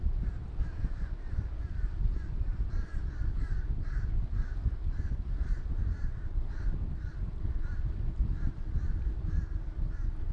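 A flock of crows cawing over and over, several birds overlapping at about two or three caws a second, over a loud, steady low rumble of wind and the moving boat.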